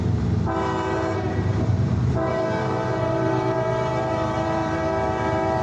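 Multi-chime air horn of an approaching CSX freight diesel locomotive, blowing for a grade crossing: a shorter blast about half a second in, then a long blast from about two seconds in, over the low rumble of the diesel engines.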